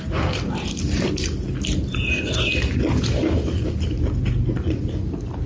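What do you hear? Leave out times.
Close-miked eating sounds: a person biting and chewing a sticky, stringy food from a wooden spoon, with many short mouth clicks and smacks.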